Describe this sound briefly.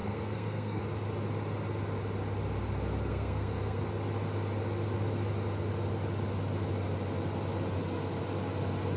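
Loaded Hino dump truck's diesel engine running steadily as it pulls up the incline, a low drone that grows slowly louder as the truck approaches.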